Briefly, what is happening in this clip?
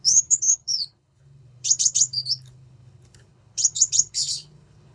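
Ruby-cheeked sunbird calling.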